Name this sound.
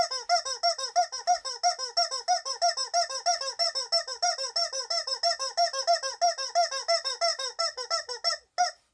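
squeaky toy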